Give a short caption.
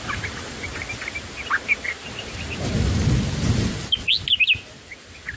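Bulbuls chirping and calling at the nest, short bright notes and trills repeating throughout.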